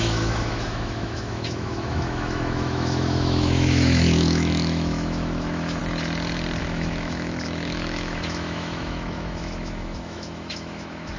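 A motor vehicle's engine running as it passes on the road, getting loudest and rising in pitch about four seconds in, then carrying on steadily.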